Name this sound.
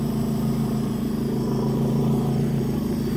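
outboard motor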